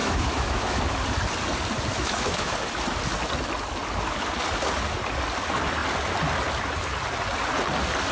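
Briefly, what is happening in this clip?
Water rushing along the hulls of a Libertist 703 trimaran sailing in light wind, with wind buffeting the microphone. A few short knocks come through on top.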